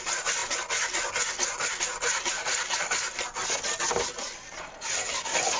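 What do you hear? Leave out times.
Wire brush scrubbing a rusty steel shovel blade in a bowl of liquid: fast, steady back-and-forth rubbing strokes.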